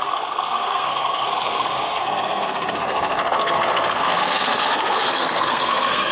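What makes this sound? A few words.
model train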